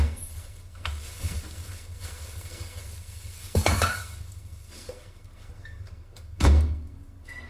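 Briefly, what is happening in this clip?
Kitchen items being handled and set down.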